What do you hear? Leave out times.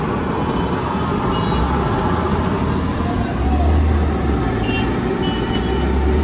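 Busy roadside street noise.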